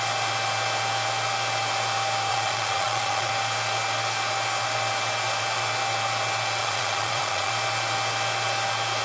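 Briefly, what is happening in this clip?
Homemade 1500-watt induction heater running under load: a steady electrical hum with a thin high whine over an even, fan-like hiss, while the metal rod in its work coil heats to a red glow.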